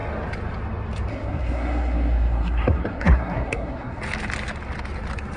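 Idling car engine and air-conditioning fan as a steady low rumble inside the cabin. A single sharp thump comes about three seconds in, and a short burst of crinkling near the end.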